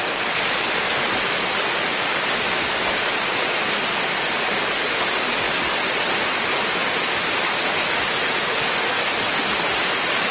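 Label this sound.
water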